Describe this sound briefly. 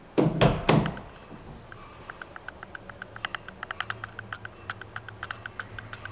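Dull thumps and knocks from handling and moving through a small room with a handheld camera.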